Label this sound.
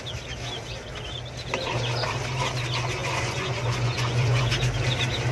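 chicks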